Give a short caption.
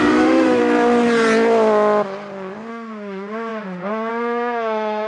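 Rally car engines at full throttle on a gravel stage, revving hard, the pitch dropping and climbing again over and over as the cars shift and lift.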